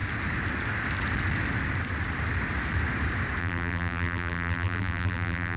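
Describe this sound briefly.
Wind rushing through a pine tree and buffeting the microphone.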